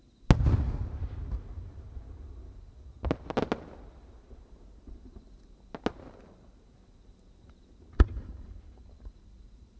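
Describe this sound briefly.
Japanese aerial firework shells booming.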